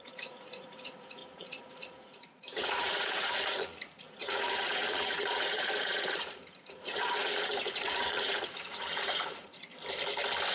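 Computerized longarm quilting machine stitching a circle. A faint steady hum gives way to about five runs of fast stitching with brief breaks between them, then drops back to the faint hum near the end.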